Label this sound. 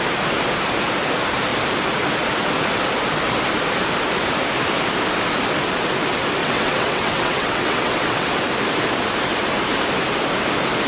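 waterfall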